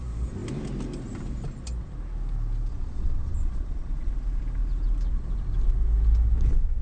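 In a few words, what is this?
car engine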